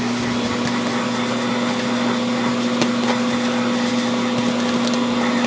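Vacuum cleaner running steadily through its hose, the nozzle sucking dust and hair off a Roomba's bristle brush roll, with an even whooshing rush over a constant hum.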